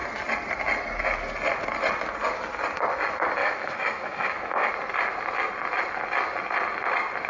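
Edison Ideal phonograph playing the blank lead-in of a Sterling wax cylinder record through its horn: a steady surface hiss and crackle with regular faint ticks, before the recorded sound begins.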